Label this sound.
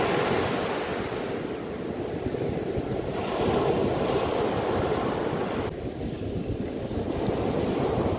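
ocean waves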